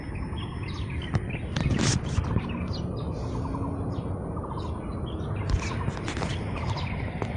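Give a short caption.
Small birds chirping and calling in short, repeated phrases over a steady, high-pitched insect drone.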